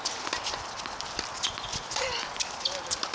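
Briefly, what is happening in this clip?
Tennis serve and rally on a hard court.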